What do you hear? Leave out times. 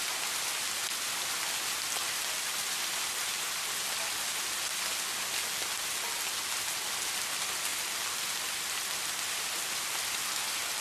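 Heavy rain falling steadily: a dense, even hiss with scattered taps of single drops.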